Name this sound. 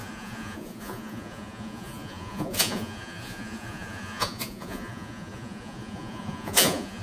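pipe bursting machine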